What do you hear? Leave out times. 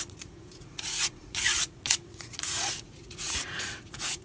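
A hand rubbing and smoothing a sheet of paint-covered paper on a desk, a quick run of short scratchy strokes with brief pauses between them. A faint steady hum runs underneath.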